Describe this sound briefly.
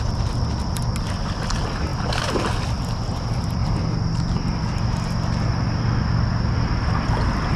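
Water splashing as a hooked bass thrashes at the surface close to the bank.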